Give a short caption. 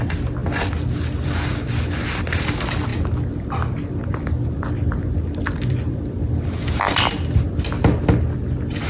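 Sun conure cracking and husking sunflower seeds with its beak: scattered small cracks and clicks.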